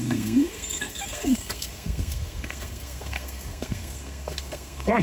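Footsteps on a wet concrete path, a series of small knocks in the middle, after a brief low voice-like sound that rises in pitch about half a second in and a short falling one about one and a half seconds in.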